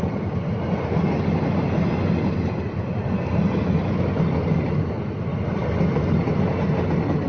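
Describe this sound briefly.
Indian Railways passenger coaches rolling past at speed: a steady, loud rumble and rattle of steel wheels on the rails.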